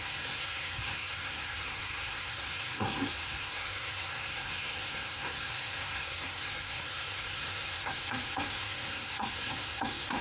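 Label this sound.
frying pan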